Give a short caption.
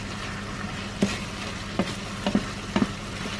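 Eggplant sautéing in a frying pan, sizzling steadily, with irregular clicks and scrapes of a utensil stirring it against the pan. A steady low hum runs underneath.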